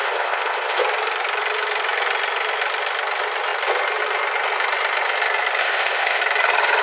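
Diesel engines running steadily: an Eicher 380 tractor pulling its trailer forward, with a JCB 3DX backhoe loader running behind it. The sound grows a little louder near the end.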